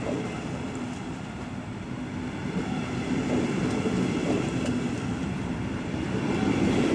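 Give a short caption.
Metronom double-deck train running past on the rails, with wheels rumbling and clattering over the track.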